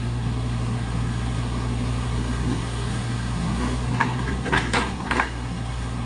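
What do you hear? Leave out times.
SANY SY55C mini excavator's diesel engine running steadily under work.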